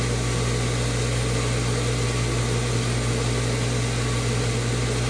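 Industrial sewing machine running steadily with a continuous motor hum, stitching the folded edge binding of a fabric rug.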